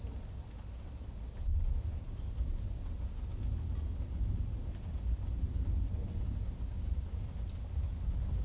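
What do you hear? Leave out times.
Thunderstorm.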